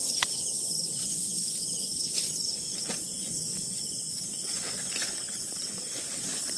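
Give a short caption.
Steady high-pitched chorus of insects, with scattered clicks and knocks of handling over it.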